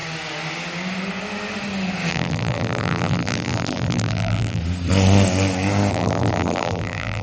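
Rally car engine running hard, its pitch climbing and then falling away about two seconds in, and loudest around five seconds in as the car comes close.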